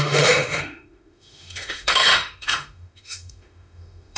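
Metal clattering and scraping as a pressure cooker is opened: its lid and a steel spoon knock and rub against the pot. The clatter comes in a loud burst at first, then several shorter ones and a few light clicks.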